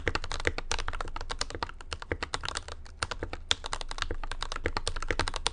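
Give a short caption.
Typing test on a Keychron K10 Pro mechanical keyboard fitted with Gateron switches: a fast, continuous run of keystrokes, including the spacebar on its re-lubed, Holee-modded stabilizer.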